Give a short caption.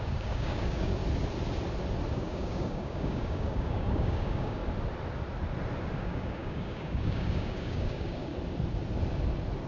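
Waves breaking on a beach, with wind rumbling on the microphone.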